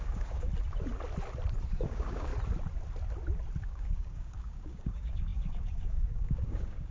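Flowing river water splashing and gurgling, with wind rumbling on the microphone underneath.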